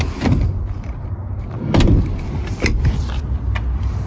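Rear-cabin hardware of a Subaru Ascent being handled: a loud thump about two seconds in, then a sharp click just under a second later.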